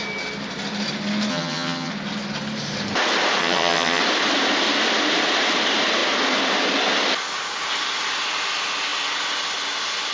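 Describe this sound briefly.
Factory machinery noise in three abrupt sections: a steady hum with a few held tones.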